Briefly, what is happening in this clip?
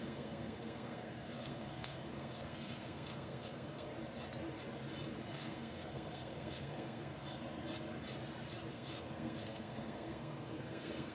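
Kitchen knife shaving thin slivers off a burdock root (sasagaki).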